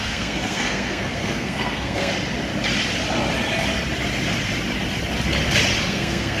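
Ice hockey rink ambience: a steady hum of the hall with skates on the ice and faint voices.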